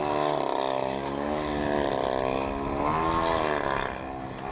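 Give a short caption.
Engine and propeller of a giant-scale RC aerobatic airplane, held nose-up in a hover and climbing. The pitch rises and falls over and over as the throttle is worked.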